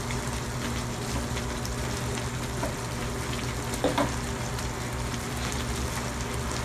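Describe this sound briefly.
Water spinach simmering in its cooking liquid in an aluminium wok: a steady bubbling sizzle over a low hum.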